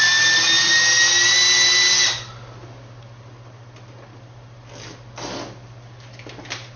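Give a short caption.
A cordless drill with a bit just under an eighth of an inch drills a pilot hole for a self-tapping snap screw. There is a brief blip of the trigger.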